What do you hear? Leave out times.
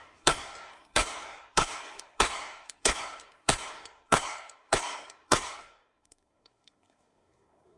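A shot timer's start beep.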